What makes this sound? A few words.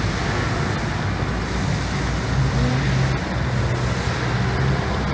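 car engine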